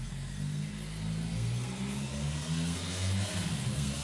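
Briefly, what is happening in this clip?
Benelli 502 C's 500 cc parallel-twin engine revving through a MIVV MK3 aftermarket silencer.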